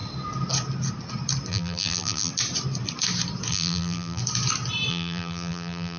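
Crinkling and crackling of a candy wrapper being peeled off a Reese's peanut butter cup by hand, a quick run of crackles in the middle that thins out near the end.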